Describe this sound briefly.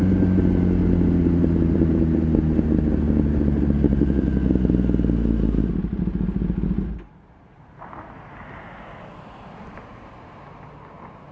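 Kawasaki ZX-10R inline-four engine running at a steady speed through an Akrapovic exhaust, loud.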